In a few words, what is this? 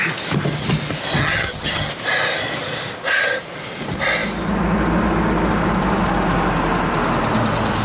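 car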